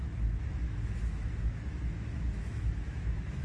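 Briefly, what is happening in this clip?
Steady low rumble and hum of a large exhibition hall's ambience, with no distinct events.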